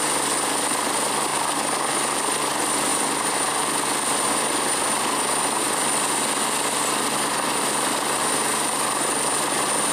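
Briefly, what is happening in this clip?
2012 MBB-BK117 C-2 (EC145) helicopter running on the ground with its rotor turning.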